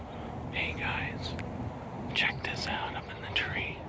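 A person whispering three short soft phrases over a steady low background rumble.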